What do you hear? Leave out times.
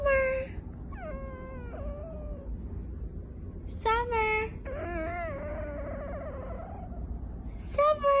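Domestic cats meowing and yowling in a string of about eight drawn-out calls that bend up and down in pitch, with short pauses between them.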